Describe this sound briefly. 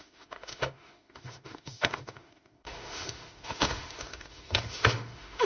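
Belongings being handled and packed into a canvas tote bag: scattered knocks and clicks with rustling between them.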